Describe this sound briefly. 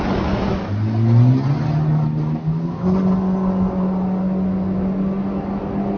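Jet ski engine running at speed with water spray and wind rushing, holding one steady pitch.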